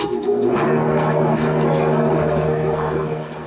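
A couple of short clicks, then a steady low machine hum made of several steady tones, which drops away about three seconds in.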